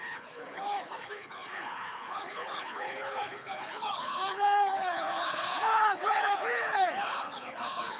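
A crowd of photographers calling out over one another at once, a babble of shouted voices that grows louder in the middle.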